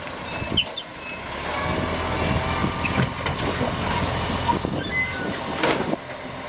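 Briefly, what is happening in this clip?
Side-loading garbage truck's diesel engine running while its hydraulic arm handles a bin, with several sharp knocks.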